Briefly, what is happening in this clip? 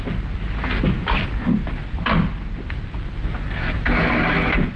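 Wall-mounted rotary-dial telephone being handled and dialled: scattered clicks and knocks.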